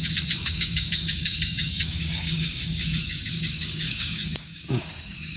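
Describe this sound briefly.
Night chorus of crickets and other insects: several steady high-pitched trills sounding at once, over a low steady hum.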